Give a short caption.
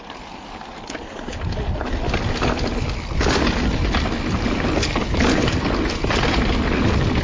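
Whyte G-170 mountain bike riding down a dirt trail: rushing wind on the action camera's microphone mixed with tyre roll and rattling knocks from the bike over bumps.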